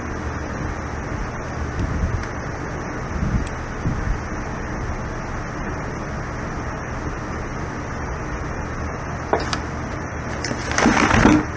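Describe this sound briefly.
Steady hiss of an air traffic control radio channel between transmissions.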